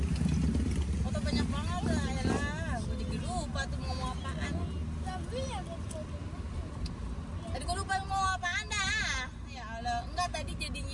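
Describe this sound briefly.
Steady low road and engine rumble inside a moving car's cabin, with a voice heard over it at intervals.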